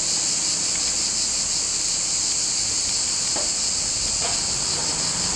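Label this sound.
cicada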